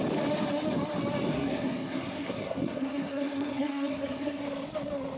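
Brushless electric motor of a VolantexRC Racent Atomic 792-4 RC racing catamaran running at speed, a steady whine that grows gradually fainter.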